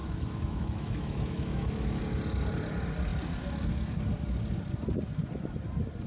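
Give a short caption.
A low, steady rumble of wind on the microphone and a bicycle rolling over packed desert dust.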